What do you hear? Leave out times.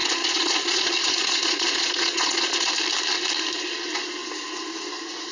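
A plastic seasoning packet crinkling as it is shaken out over meat and vegetables frying in an Afghan kazan.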